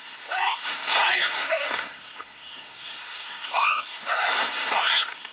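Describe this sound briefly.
Baby monkeys' high, squeaky cries: short calls that rise sharply in pitch, coming in clusters with brief quiet gaps between.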